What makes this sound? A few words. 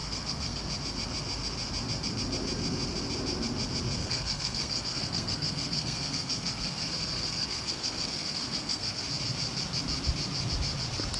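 cicadas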